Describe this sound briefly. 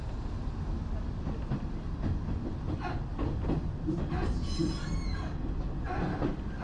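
Nishitetsu commuter train running along the track, heard from inside the carriage.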